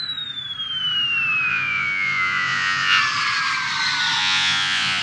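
Recorded jet aircraft flyby effect: a high engine whistle falls steadily in pitch as the rushing roar builds. A deeper roar comes in near the end as the aircraft passes.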